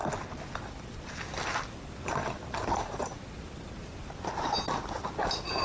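A paper parts bag crinkling as it is handled and opened, then a few separate light clicks and one short metallic clink of small steel gun parts, such as an SKS sling swivel, knocking together in a hand.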